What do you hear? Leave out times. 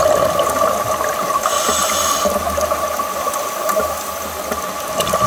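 Underwater sound.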